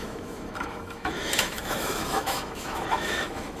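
Handling noise from a plastic scale-model car chassis being turned over by hand: light rubbing and scraping with a few small clicks and knocks, the clearest about one and a half seconds in.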